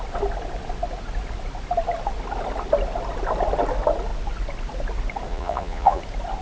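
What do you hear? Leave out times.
Muffled water noise picked up by a submerged camera.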